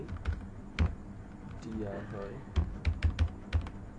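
Computer keyboard typing: scattered key clicks with one louder click about a second in, then a quick run of about six keystrokes near the end.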